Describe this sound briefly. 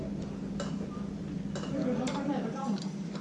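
Chopsticks and spoons clicking and clinking against bowls during a meal, scattered light knocks over a steady low hum.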